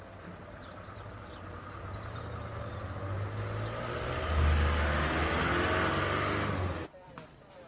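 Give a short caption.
Road traffic with a van passing close.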